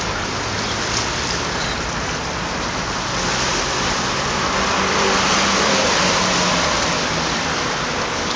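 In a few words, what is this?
ambient noise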